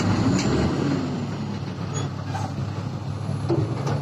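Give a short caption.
Heavy diesel engines of a dump truck and a Komatsu PC350 excavator working.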